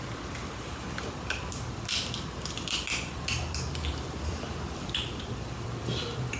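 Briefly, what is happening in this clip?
Snow crab shells cracking and snapping as the legs are broken open and picked by hand and bitten, in irregular sharp clicks and crunches.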